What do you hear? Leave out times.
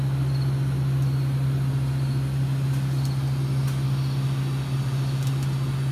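Electric arc welding on a car's tube-frame bars: a steady, even buzzing hum from the arc and welder.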